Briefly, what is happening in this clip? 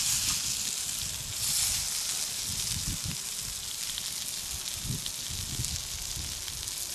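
Steaks sizzling on a flat stone slab heated by an open wood fire, a steady hiss with the fire crackling and popping underneath.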